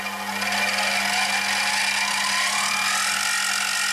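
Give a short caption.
Sieg X2 mini milling machine's motor and spindle starting up, driven through a freshly fitted 3D-printed plastic drive gear.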